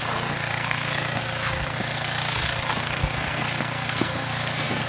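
A steady motor-like drone, with faint scraping and crunching of a snow shovel being pushed through snow.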